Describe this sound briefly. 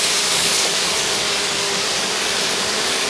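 Honeybees buzzing in flight around their hive: a steady hum, with a few faint clicks.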